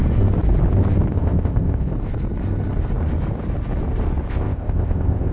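Wind buffeting the microphone: a loud, steady rushing noise with a deep, unsteady rumble underneath.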